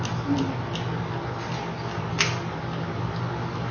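Scissors snipping ribbon: a few light clicks of the blades, then one sharper snip about two and a half seconds in. A fan hums steadily underneath.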